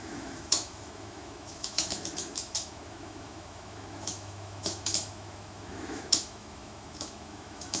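Rainbow lorikeet's claws tapping and clicking on a hard floor as it walks and hops: light, irregular clicks, single and in short runs of three to six.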